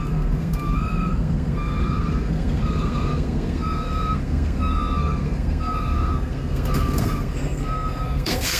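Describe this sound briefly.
Blue Bird RE school bus's rear-mounted CNG engine running at low speed while a backup alarm beeps steadily.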